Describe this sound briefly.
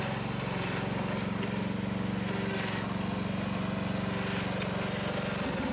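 Riding lawn mower's engine running steadily as it tows a trailer loaded with logs.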